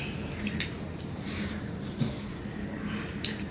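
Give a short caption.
Fingers scraping and wiping ceramic dinner plates, with scattered light clinks against the china.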